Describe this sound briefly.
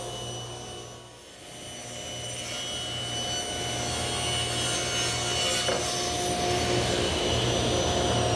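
Table saw running and ripping plywood sheets: a steady motor whine with the hiss of the blade cutting through the wood.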